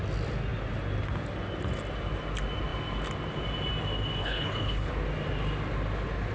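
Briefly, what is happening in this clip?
Fingers mixing rice and curry on a steel plate, with soft chewing and scattered small clicks.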